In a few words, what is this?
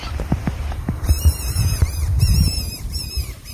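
fox whistle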